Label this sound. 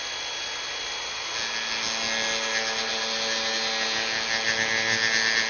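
angle grinder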